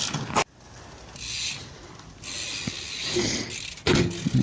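Bicycle freewheel hub ticking as the bike coasts, with a sharp knock about four seconds in as the wheels hit the ground.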